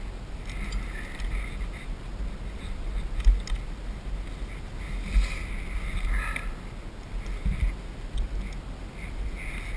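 Wind rumbling on a helmet-mounted camera, with faint rustles and a few sharp clicks as paraglider harness, risers and lines are handled.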